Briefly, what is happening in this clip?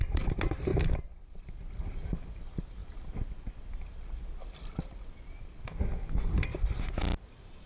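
Water lapping and splashing close to the microphone at the river surface, over a low rumble, with two clusters of sharp knocks and rubs.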